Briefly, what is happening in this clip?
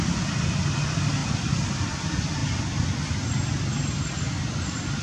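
Steady low rumble of road traffic, a constant background hum with no distinct events.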